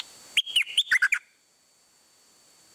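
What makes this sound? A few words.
songbird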